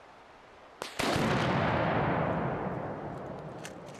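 Two sharp cracks a fraction of a second apart, then a long, loud rumbling blast that slowly fades: a gunshot and explosion as the balloon is shot down.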